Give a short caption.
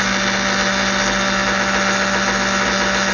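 CNC router milling a wooden coaster.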